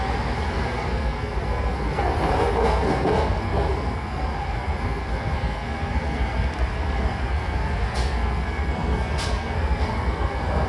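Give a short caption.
Inside a Hankyu commuter train car running between stations: steady low rumble of the wheels and running gear.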